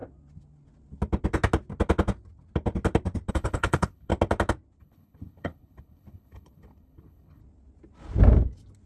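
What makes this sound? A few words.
clicking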